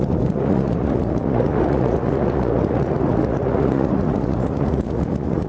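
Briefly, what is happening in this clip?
Longboard wheels rolling over an asphalt path.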